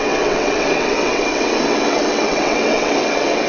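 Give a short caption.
Ultenic TS1 robot vacuum cleaning carpet: its suction fan running with a steady hum and a thin, steady high whine.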